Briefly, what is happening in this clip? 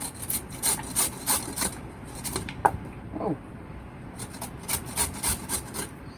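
Raw sweet potato being grated on a stainless steel box grater.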